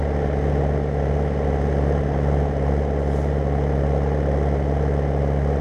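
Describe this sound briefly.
Zetor 10145 tractor's four-cylinder diesel engine running steadily at road speed while pulling a loaded slurry tanker, an even drone with no change in revs.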